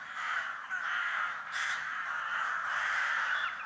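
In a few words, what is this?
crows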